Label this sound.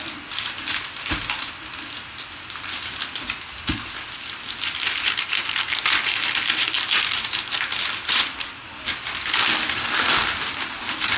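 packing paper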